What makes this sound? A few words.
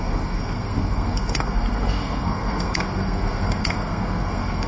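computer mouse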